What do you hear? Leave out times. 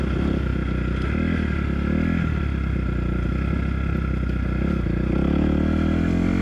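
Dirt bike engine running while being ridden. Its pitch dips and climbs again and again as the throttle is rolled off and on.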